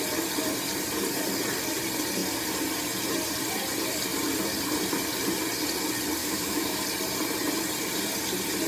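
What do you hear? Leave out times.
Bathroom sink tap running steadily into the basin during face washing.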